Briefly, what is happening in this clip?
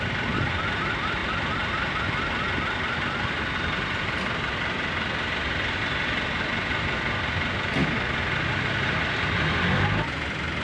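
Truck engines running low and steady.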